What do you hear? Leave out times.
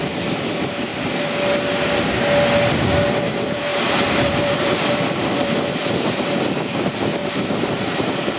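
Airbus A321 jet engines at taxi power.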